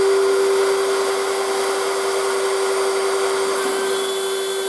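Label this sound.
CNC router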